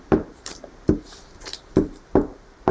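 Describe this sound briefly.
Glue stick being rubbed in strokes over a sheet of paper on a desk, each stroke giving a short knock.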